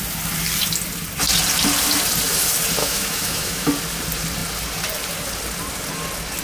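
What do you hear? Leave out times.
Flatbread frying in a wide pan of hot oil over a wood fire: a steady sizzle with small crackles.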